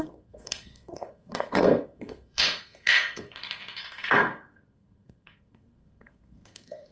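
African grey parrot right at the microphone making a run of sharp clicks and taps, then harsh rasping noises, loudest between about one and a half and four and a half seconds in, with a few faint clicks near the end.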